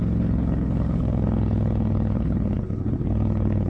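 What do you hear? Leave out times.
Triumph Scrambler 1200 XC's 1200 cc parallel-twin engine, heard from the saddle, pulling through slow traffic with the throttle rolled on and off so the pitch dips and rises.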